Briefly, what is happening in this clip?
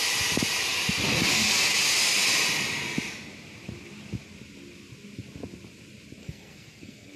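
A coal hopper wagon unloading into a track hopper.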